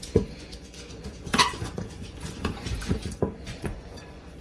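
Metal tongs tossing sauced chicken pieces in a ceramic bowl: a few soft, scattered taps and wet shuffles.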